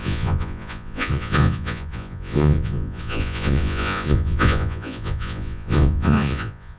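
Irregular taps, clicks and knocks of kitchen utensils and containers being handled on a counter, a few of them heavier thuds.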